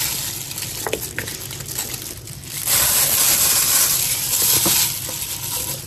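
Clear plastic food-prep glove crinkling and rustling while raw chicken thighs are handled and laid into a slow cooker.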